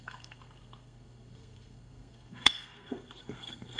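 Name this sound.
mixing bowl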